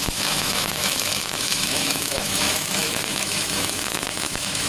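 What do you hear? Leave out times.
Shielded metal arc (stick) welding on steel with an E6013 (RB-26) rod: the arc gives a steady crackling sizzle, broken by a few sharp pops.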